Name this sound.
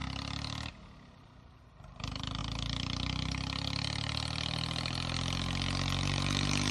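engine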